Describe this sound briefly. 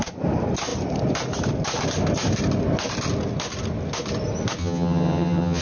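A Nokia 3310 mobile phone on brick paving being struck again and again with a flat black object: sharp cracks and knocks.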